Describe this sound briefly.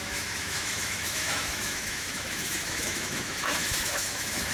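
Knife cutting through a foam box lid.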